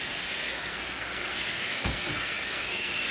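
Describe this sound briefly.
Car wash's overhead central vacuum running through its hose, a steady hiss of air rushing in as the car's interior is vacuumed.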